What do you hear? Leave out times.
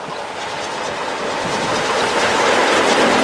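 Class 52 steam locomotive and its passenger coaches passing at speed.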